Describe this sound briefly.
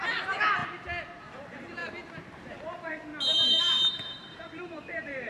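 Outdoor football match: players and onlookers shouting.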